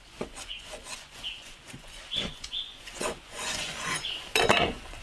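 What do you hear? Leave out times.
A cleaver cuts through a slab of raw pork belly on a wooden chopping board, with scattered knocks of the blade on the board.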